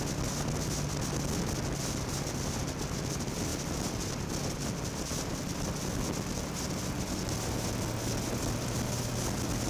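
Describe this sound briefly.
Motorcycle engine running at a steady cruise, heard through heavy wind rush on a helmet-mounted camera.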